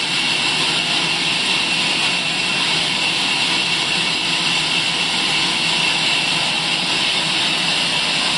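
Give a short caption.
Sawmill band saw running and cutting lengthwise through a log: a loud, steady, unchanging noise.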